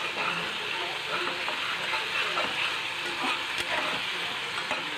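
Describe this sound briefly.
Thick spiced masala sizzling as it fries in oil in a pot, with a utensil stirring it and knocking against the pot now and then.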